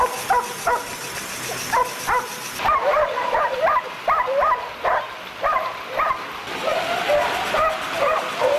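Pit bull–type dogs straining on wooden treadmills give many short, high-pitched whines and yelps in quick succession over a steady rushing noise.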